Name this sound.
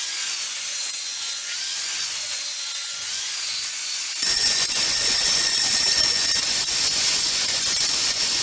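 belt sander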